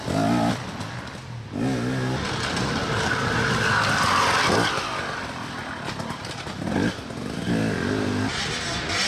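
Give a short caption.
Enduro dirt bike engines revving and accelerating along a muddy forest trail, the engine pitch rising and falling again and again as riders work the throttle through the turns.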